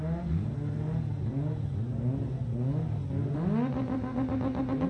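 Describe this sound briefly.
Staged drag-race cars revving their engines up and down in quick, repeated blips at the line.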